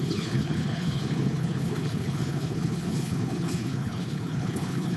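Steady low rumble of background motor noise, with a faint high chirp shortly after the start.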